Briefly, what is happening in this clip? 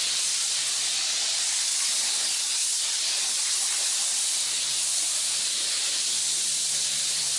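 A self-service car wash spray wand spraying the car at high pressure: a loud, steady hiss, with a low hum coming and going underneath.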